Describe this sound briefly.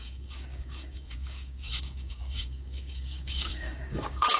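Handling noises from a stainless-steel thermos: clicks, taps and scrapes as its lid is screwed on over the steeping tea.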